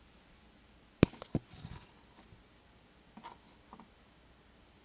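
Small objects being handled and set down: one sharp click about half a second in, a second click just after, then a few faint knocks.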